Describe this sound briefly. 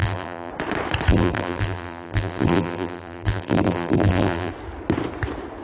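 Fireworks going off in rapid succession.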